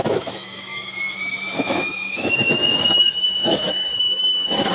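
Whistling kettle at the boil: a whistle that rises in pitch over the first couple of seconds, jumps up a step, then holds steady, with a few short knocks and clatters over it.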